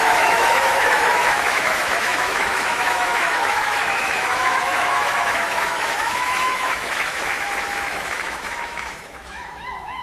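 Audience applauding, with a few voices calling out over it. The applause fades away about eight and a half seconds in, leaving a few faint voices.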